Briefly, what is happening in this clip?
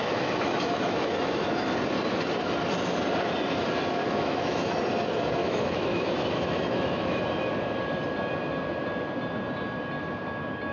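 Intermodal freight train of double-stack and trailer-carrying cars rolling past at speed, a steady rumble and clatter of wheels on rail.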